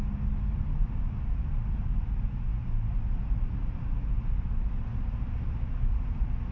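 Ford Ranger 2.0 EcoBlue four-cylinder diesel heard from inside the cab while driving: a steady low engine drone with road noise.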